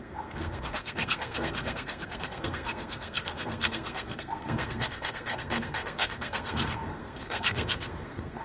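Needle file scraping in quick, short, repeated strokes across a small cut piece of aluminum tubing, smoothing off the sharp edge. The strokes come in dense runs with a brief pause about halfway, then thin out to a few scattered strokes near the end.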